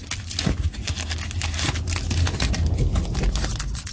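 Pokémon booster pack foil wrapper crinkling and tearing open, a run of quick sharp crackles.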